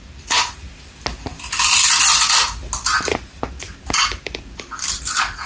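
Plastic packaging crinkling and rustling in short bouts as a wooden turkey box call is unwrapped and handled, with a few light clicks and knocks.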